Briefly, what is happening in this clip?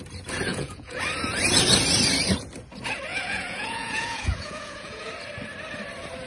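Electric motor and gearing of a Traxxas TRX-4 RC crawler whining as it climbs over snowy rocks and leaves.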